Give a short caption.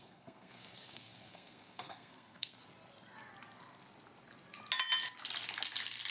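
Steel pots and utensils clinking and knocking, with hot oil sizzling in a small steel tempering pan as seeds fry in it for a tadka.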